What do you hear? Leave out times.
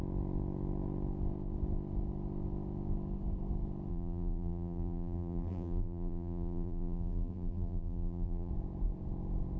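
BMW R nineT Pure's boxer twin through a Competition Werkes exhaust with a 1.5-inch dB killer, pulling in gear with a slowly rising pitch.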